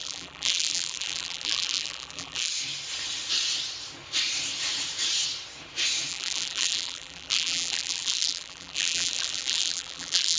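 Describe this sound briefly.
Steam locomotive 93.1420 starting a train: a long steady hiss of escaping steam.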